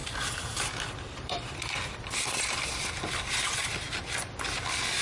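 Paper banknotes rustling and sliding as a stack of cash is tucked into a cash envelope in a ring binder, with a couple of light clicks early in the second half.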